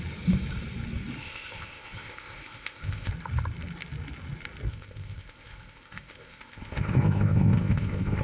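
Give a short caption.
Scuba diver breathing through a regulator, heard underwater.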